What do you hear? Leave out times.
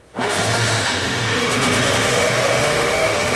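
1980 Johnson 15 hp two-cylinder two-stroke outboard on a cold start.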